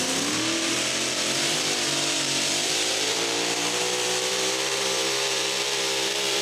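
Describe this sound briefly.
Supercharged pulling-truck engines at high revs hauling a sled. One engine climbs steadily in pitch.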